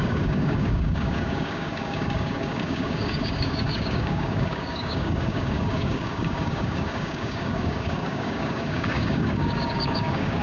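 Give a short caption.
Single-cylinder diesel engines of Kubota ZT155 power tillers running as several loaded tiller-trailers pass, a dense low engine clatter.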